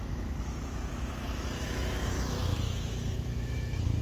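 Motor engine rumble of a passing vehicle, swelling toward the middle and easing off. A faint steady high-pitched whine comes in near the end.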